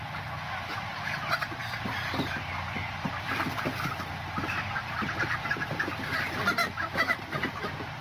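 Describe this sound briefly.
A large flock of 35-day-old broiler chickens clucking and chirping continuously, over a steady low hum.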